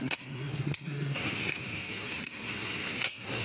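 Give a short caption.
Hammer blows on metal: several sharp knocks at uneven intervals over a steady low hum.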